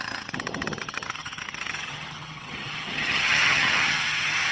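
Paramotor engine and propeller running at full power for a foot-launched takeoff, a steady hum and propeller hiss that swell louder about three seconds in.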